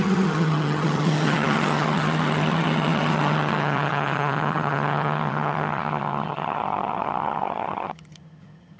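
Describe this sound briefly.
Renault Austral's 1.3-litre four-cylinder petrol engine accelerating.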